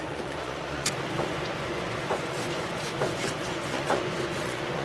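Kitchen knife cutting through a frozen pork loin and knocking on the cutting board, a sharp knock at the start and lighter ones about once a second after it, over a steady background hum.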